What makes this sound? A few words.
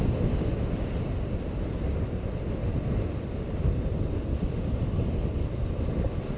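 wind noise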